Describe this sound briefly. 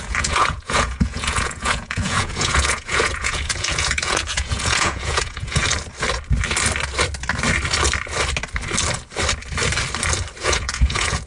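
Hands squeezing and kneading crunchy slime: a dense run of crackling pops and squelches.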